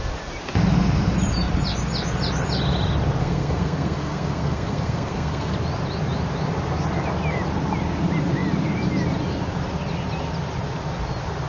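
Open-field ambience: a steady low rumble, likely wind or distant noise, that starts suddenly about half a second in. Over it, small birds call: a quick run of high, falling chirps about a second in, then scattered softer chirps later.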